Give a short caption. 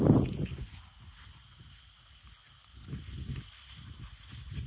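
Footsteps on grass and the rumble of a handheld phone being carried.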